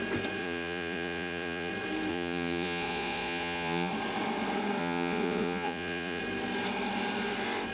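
Wood lathe running with a steady motor hum while a hand-held turning tool cuts the spinning wooden candlestick spindle. The shaving hiss of the cut starts about two seconds in and comes in two long stretches with short breaks between them.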